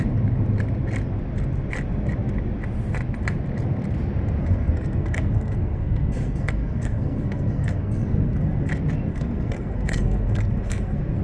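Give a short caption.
A cat eating wet food from a plastic tray close by.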